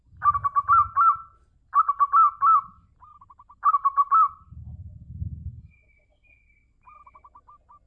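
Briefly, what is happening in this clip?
Zebra dove (perkutut) singing in rapid staccato cooing trills. Each bout has three loud phrases in quick succession.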